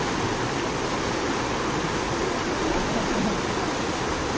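Fast floodwater rushing steadily through a concrete storm-water drain.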